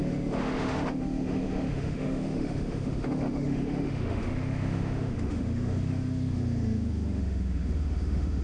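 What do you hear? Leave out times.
Kawasaki Ninja 400's parallel-twin engine heard from on board while riding.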